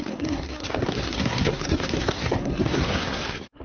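New Year's Eve fireworks: a dense, continuous crackle of firecrackers and rockets with many sharp bangs. It cuts out abruptly for a moment near the end.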